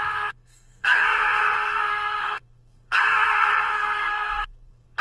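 A man screaming one long, steady, high-pitched yell, heard four times over with short silent gaps between. The repeats are identical because a two-second clip is looping.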